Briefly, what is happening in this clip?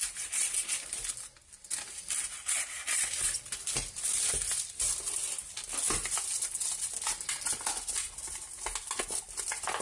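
Plastic food packaging crinkling and crackling in many quick bursts as the film lid is slit with a knife and peeled off a tray of sausages, and the stiff plastic tray is handled.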